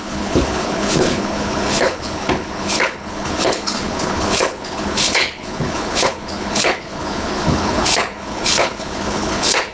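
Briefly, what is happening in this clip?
Chef's knife chopping a zucchini on a wooden cutting board.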